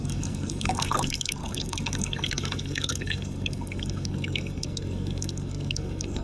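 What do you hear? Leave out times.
Water sloshing and splashing around a camera held in the water among seagrass.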